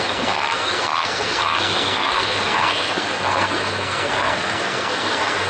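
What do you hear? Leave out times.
Wetland ambience.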